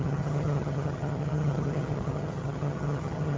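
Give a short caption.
A steady low machine hum, like a bench fan.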